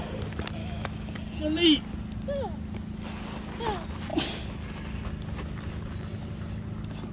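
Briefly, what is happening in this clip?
Scattered brief vocal sounds, short gliding calls or murmurs.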